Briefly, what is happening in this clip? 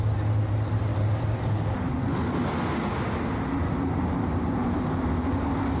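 Pro street two-wheel-drive pulling trucks' engines running hard under load while dragging a pulling sled.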